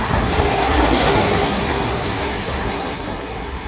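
A Hiroshima Electric Railway 1900-series streetcar, car no. 1901, running past close by on street track. It is loudest about a second in, then eases off as it moves away.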